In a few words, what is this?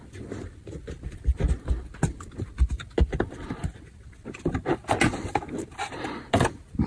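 blower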